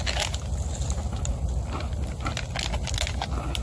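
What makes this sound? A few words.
chewing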